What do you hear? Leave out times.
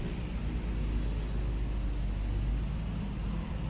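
Road traffic running over a level crossing: a mix of car and motorbike engines with a steady low rumble.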